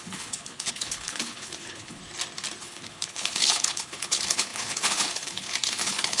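Rustling and crinkling close to the microphone with rapid light clicks, getting louder about halfway through and loudest near the end.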